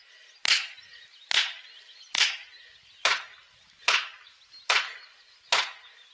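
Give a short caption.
An axe striking plastic felling wedges driven into the cut of a large tree trunk.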